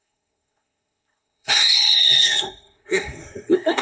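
Firework tank letting off a whistle: one loud, high, steady shriek of about a second that starts suddenly and sags slightly in pitch.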